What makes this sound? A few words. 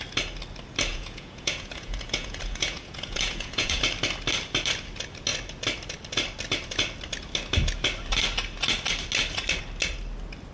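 paintball gun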